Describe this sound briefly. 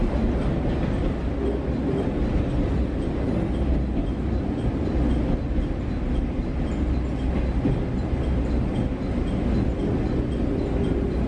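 Running noise heard inside a JR Shikoku KiHa 40 diesel railcar.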